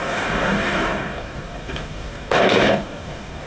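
Rotary cutter rolling through several folded layers of cotton sheet along a metal straight edge, a faint scraping hiss for about a second. About two and a half seconds in, one sharp clatter as the cutter is set down on the glass cutting board.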